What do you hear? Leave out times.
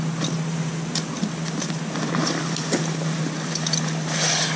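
Light rustling and scattered small clicks of nylon gear being handled as a hammock is pulled from its stuff sack, over a steady low hum.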